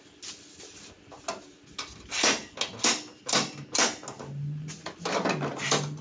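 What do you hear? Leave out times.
Irregular metal clicks and clanks from a folding steel chop-saw stand being handled, unfolded and set up on its legs.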